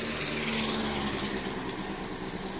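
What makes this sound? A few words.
vehicle engine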